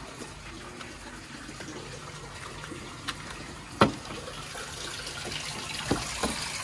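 A sharp click about three and a half seconds in as a wooden gate's latch is worked, then two softer knocks, over a faint steady trickle of running water.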